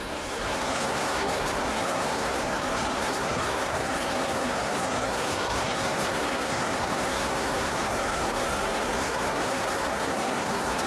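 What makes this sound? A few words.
rain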